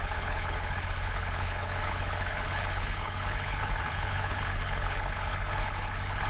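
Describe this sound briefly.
Onboard engine sound of a racing vehicle at speed on a track, running continuously with a heavy low rumble and its pitch shifting as it accelerates and lifts.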